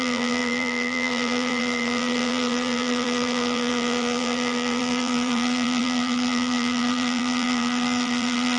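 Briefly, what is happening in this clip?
Homemade vacuum cleaner driven by a blender motor with a sheet-zinc fan, running at a steady full speed with an even, high motor whine while its suction hose is tested. The suction is fairly strong.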